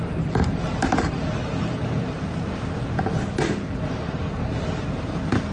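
A handful of short, sharp plastic clicks and knocks as a collapsible plastic-and-silicone water scoop is handled over a plastic basin; the loudest knock comes a little under three and a half seconds in, over a steady low hum.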